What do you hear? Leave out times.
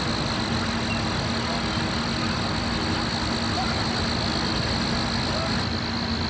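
Steady outdoor background noise.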